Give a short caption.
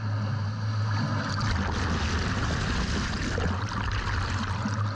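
Water rushing and gurgling over a camera on a scallop dredge as the dredge is towed through the surface and down into the sea, with a steady low hum underneath.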